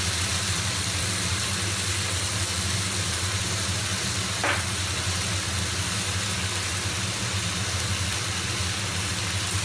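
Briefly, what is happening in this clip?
Chopped tomatoes sizzling in hot oil in a wok.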